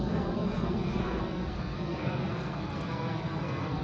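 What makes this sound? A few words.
engine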